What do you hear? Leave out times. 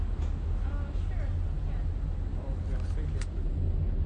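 Steady low rumble of a moving tram heard from inside the car.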